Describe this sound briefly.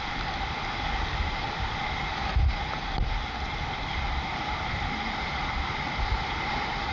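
Swimming-pool water ambience.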